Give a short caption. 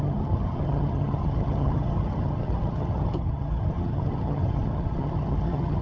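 Cessna 172's piston engine idling steadily at low power.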